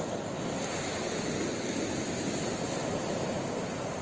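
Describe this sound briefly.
Sea waves breaking and washing up a sand-and-pebble beach, a steady rushing surf.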